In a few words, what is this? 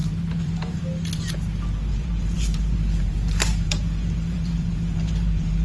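hum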